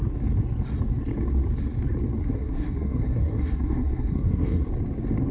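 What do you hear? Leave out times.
Steady low wind rumble on the microphone of a camera riding along on a cyclocross bike, with a few faint clicks and rattles.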